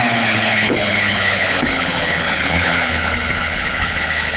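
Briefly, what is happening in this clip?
Small engine of a 49 cc mini motard revving as it is ridden.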